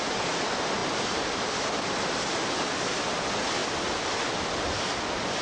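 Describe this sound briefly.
Steady rushing roar of whitewater rapids, an even noise with no change throughout.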